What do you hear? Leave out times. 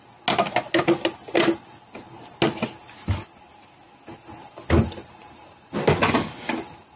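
Kitchen clatter from handling containers and utensils on a countertop: a run of sharp knocks and clicks.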